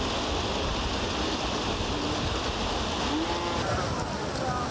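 Turbulent floodwater of the Mahanadi rushing and churning in a loud, steady wash of noise below the Hirakud Dam spillway. The sound shifts in character about three seconds in, and faint voices come through underneath.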